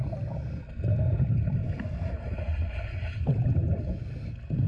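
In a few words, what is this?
hull scrubbing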